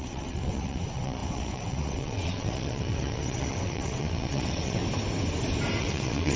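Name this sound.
train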